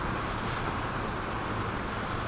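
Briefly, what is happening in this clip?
Steady rush of wind on the microphone and water, with a low boat engine hum beneath.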